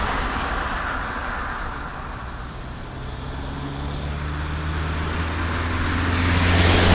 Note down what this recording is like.
At the road. Two cyclist biking uphill get superseded by cars and then pass by. Niklosbierg, Fahrradfahrer und Autos, Auf der Straße. Zwei Fahrradfahrer radeln bergauf und werden von Autos überholt. Niklosbierg, cyclistes et voitures, Sur la route. Deux cyclistes grimpant la colline sont dépassés par des voitures.